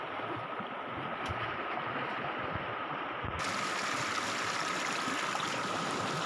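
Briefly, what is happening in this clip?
Shallow stream rushing and splashing over rocks, a steady wash of water noise.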